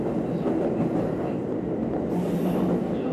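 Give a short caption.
Electric commuter train running on rails, heard from inside the cab.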